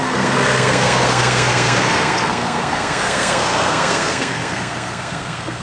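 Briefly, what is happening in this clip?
A road vehicle passing by.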